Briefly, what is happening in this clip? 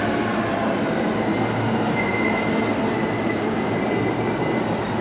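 JR Keihin-Tohoku Line E233-series electric commuter train running past.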